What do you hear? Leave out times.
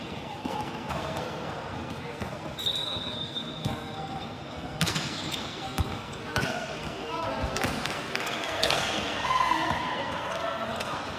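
Indoor volleyball play echoing in a large sports hall: the ball being struck a few times, short high squeaks of sneakers on the court floor, and players' voices calling out.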